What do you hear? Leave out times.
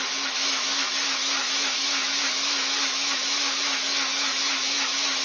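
NutriBullet 1200-watt blender motor blending grated coconut, green chilies and water on medium speed.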